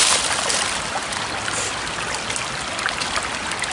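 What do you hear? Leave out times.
Shallow creek trickling faintly and steadily.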